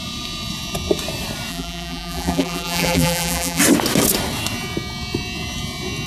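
A steady low hum in the background, with a few short rustling scrapes a little past halfway as a caulk-covered finger is wiped on plastic house wrap.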